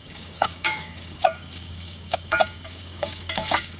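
Irregular clinks and taps of metal cooking utensils against cookware, about eight sharp strikes with a short ring, the loudest about one and a half seconds in. A steady high insect chirring runs beneath.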